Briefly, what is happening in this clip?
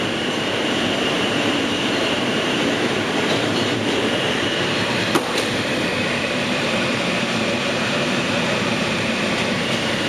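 Interior noise of a New York City Subway R160 car under way: a steady rumble of wheels on rail with a faint high whine that comes and goes.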